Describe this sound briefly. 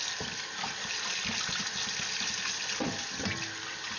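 Kitchen-tap water pouring into a stainless steel sink and splashing through a mesh strainer as aged kimchi is rinsed.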